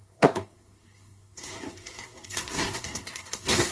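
A short sharp click about half a second in, then a plastic carrier bag rustling and crinkling as it is rummaged through, growing louder toward the end.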